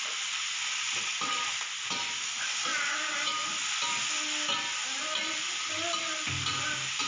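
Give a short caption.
Squash strips and petai beans sizzling in hot oil in a wok, with a spatula stirring and scraping against the pan.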